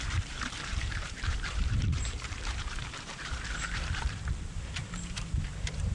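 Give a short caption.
Aerosol can of expanding foam being shaken.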